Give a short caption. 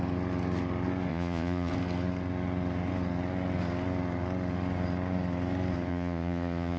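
Walk-behind lawn mower running steadily while mowing grass.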